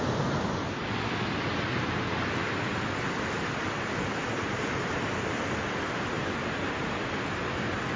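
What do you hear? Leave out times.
Rain-swollen floodwater pouring over a lake spillway: a steady rush of churning, white-capped water.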